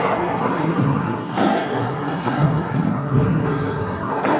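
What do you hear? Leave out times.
Squash rally.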